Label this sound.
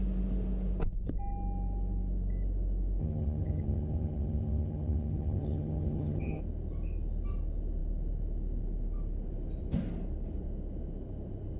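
car engine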